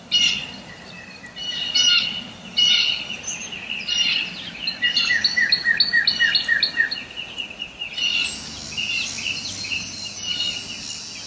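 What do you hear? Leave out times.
Songbirds singing.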